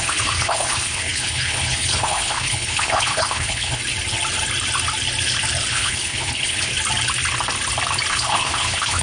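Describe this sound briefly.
A creek flowing: a steady babble of running water that swells and eases a little.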